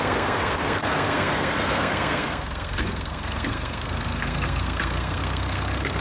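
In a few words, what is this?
tractor engine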